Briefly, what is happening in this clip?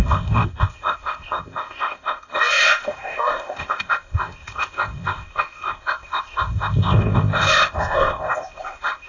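Chickens clucking and chattering in a fast, continuous patter.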